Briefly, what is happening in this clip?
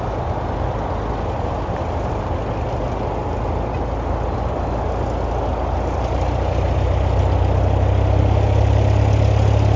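Pratt & Whitney PT6-20B turboprop engine of a Lancair Legacy running at takeoff power during its takeoff roll.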